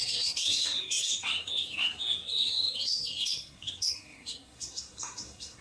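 Oriental magpie-robin singing a fast, varied run of short whistles, chirps and quick sweeping notes, thinning out for a moment near the end before picking up again.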